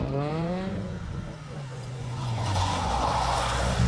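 Ford Ka rally car's engine revving hard on a gravel stage, its pitch climbing through the first second and then dropping away as the car goes past. A rush of tyre and gravel noise rises near the end.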